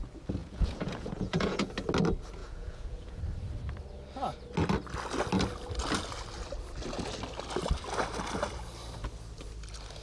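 Water splashing and sloshing at the side of a small fishing boat as a freshly caught bowfin is worked into the landing net, with scattered sharp knocks against the boat.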